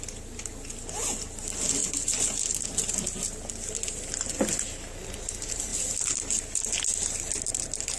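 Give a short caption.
Cats eating dry kibble, chewing with a quick irregular run of small crunches and clicks.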